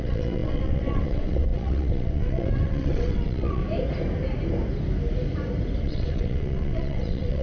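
Outdoor ambience: a steady low rumble with faint, indistinct voices in the background.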